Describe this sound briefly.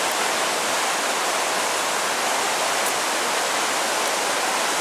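Havasu Creek rushing steadily over low travertine ledges and small cascades.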